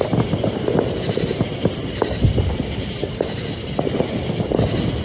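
Distant fireworks and firecrackers popping irregularly, a dozen or more sharp small cracks, over night insects chirping in a steady rhythm.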